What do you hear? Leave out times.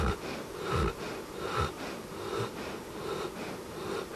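An Old English Sheepdog snoring in its sleep: a regular run of wheezy, snorting breaths.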